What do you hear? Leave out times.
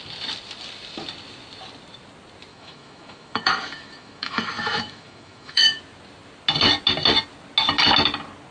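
Food being served from a sizzling frying pan into a ceramic bowl: a utensil scrapes and taps against the pan and bowl while the fat sizzles steadily.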